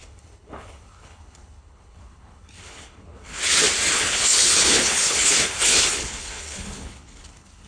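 A loud rustling hiss starting about three and a half seconds in and lasting about three seconds, with a few stronger swells, over a faint low rumble.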